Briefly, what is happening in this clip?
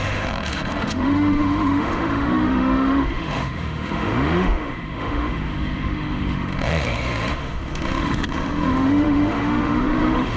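Dirt bike engine revving up and down again and again as the rider accelerates, shifts and backs off around a motocross track, heard from a camera on the rider's helmet.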